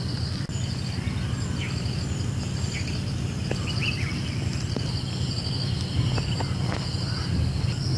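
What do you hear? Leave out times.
Steady outdoor insect chorus of crickets chirring, over a low steady background hum. A few sharp, separate clicks stand out now and then.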